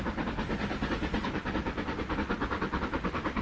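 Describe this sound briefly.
Bulleid light pacific steam locomotive 34070 Manston working a train towards the listener, its rapid exhaust beat growing steadily louder as it approaches.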